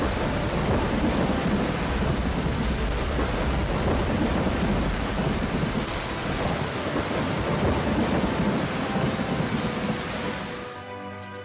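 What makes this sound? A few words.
rumble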